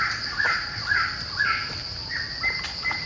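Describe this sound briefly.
Forest ambience: a steady high-pitched insect drone.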